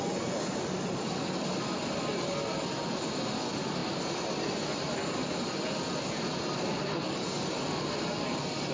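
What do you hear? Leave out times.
A steady, even mechanical drone fills the room, with indistinct voices murmuring under it.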